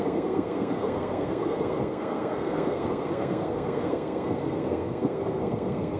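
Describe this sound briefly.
Container freight train's loaded flat wagons rolling past on the adjacent track, a steady rumble with the clickety-clack of wheels over rail joints. The last vehicle.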